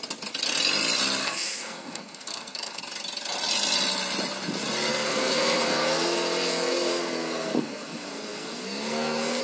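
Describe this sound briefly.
Opel Frontera's engine revving up and down in repeated bursts as the SUV churns through a muddy, water-filled pit.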